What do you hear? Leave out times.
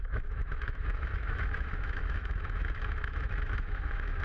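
Radio-controlled Maisto toy car running, its electric motor whining steadily over a heavy rumble of the wheels and chassis rattling on the ground. It is heard up close from a camera mounted on the car.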